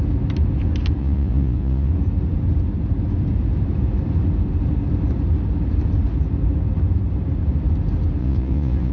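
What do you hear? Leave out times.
Cabin noise of an Airbus A320 taking off: the engines at takeoff thrust and the rumble of the roll, running on steadily through lift-off into the climb, with a low hum beneath.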